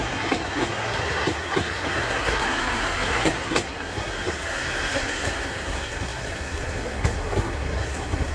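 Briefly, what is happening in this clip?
Train running slowly over depot tracks: a steady low engine rumble.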